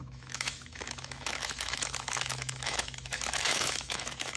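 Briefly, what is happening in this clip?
Clear plastic toy wrapper crinkling and tearing as it is opened by hand.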